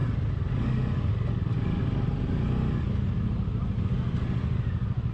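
Bajaj Dominar 400's single-cylinder engine running at low revs as the motorcycle rolls slowly over a rough, broken road: a steady low rumble. In the last second or so it turns to an uneven putter as the bike slows.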